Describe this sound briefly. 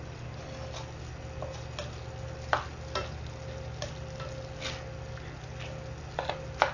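Black plastic spatula stirring diced pork in a stainless steel frying pan, with irregular clicks and scrapes of the spatula against the pan over a faint steady frying of the meat.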